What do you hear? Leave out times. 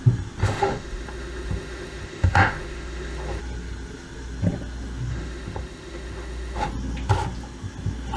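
Chef's knife cutting potatoes on a wooden cutting board: irregular sharp knocks as the blade comes down on the board.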